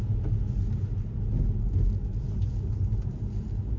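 Steady low road rumble of a Tesla's tyres on a wet road, heard inside the cabin.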